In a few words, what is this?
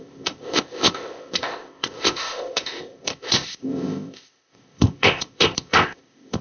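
magnetic balls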